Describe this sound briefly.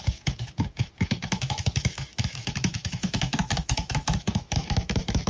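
Fingernails tapping and scratching rapidly on a clear plastic cup.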